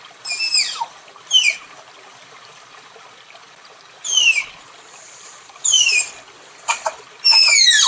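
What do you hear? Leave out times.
Tapir whistling calls.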